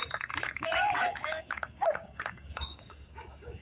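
Dogs barking rapidly, a string of sharp barks close together that thins out and grows quieter in the last second or so.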